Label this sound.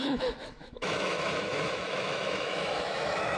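machine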